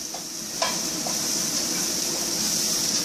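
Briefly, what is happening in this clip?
Garlic and white onions sizzling in hot coconut oil in a frying pan, a steady hiss.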